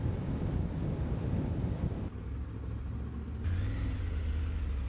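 Motorcycle ridden at speed with heavy wind noise over the Triumph Tiger 900 Rally Pro's three-cylinder engine. About two seconds in it cuts to the bike rolling slowly, its engine running low and steady.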